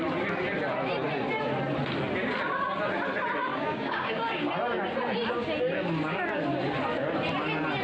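Several people talking at once: steady, indistinct overlapping chatter of a small crowd.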